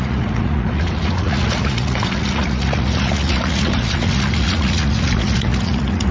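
A steady low hum, like a distant engine, under faint splashing from a Dogo Argentino wading through shallow sea water.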